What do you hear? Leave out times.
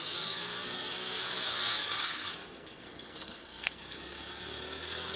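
Small 50cc Baja motorbike engine revving as it pushes through deep snow.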